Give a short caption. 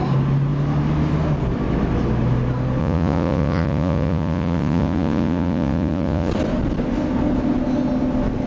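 Cummins L10 diesel engine and ZF Ecomat automatic gearbox of a Leyland Lynx Mk2 bus, heard from inside the saloon while the bus is under way. The engine note rises and drops several times as the bus changes speed.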